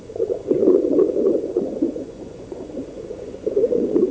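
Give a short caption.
Underwater bubbling and gurgling.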